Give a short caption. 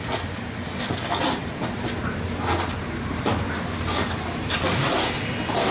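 A puppy playing with a plastic ball on a concrete floor: irregular knocks and scrapes as the ball is pushed, bitten and bumped along.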